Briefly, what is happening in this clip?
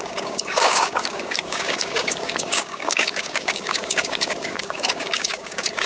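Close-miked eating sounds: chewing, wet mouth smacks and the squelch of fingers tearing soft luchi and dipping it into mutton curry, as many short irregular clicks and smacks over a steady low hiss.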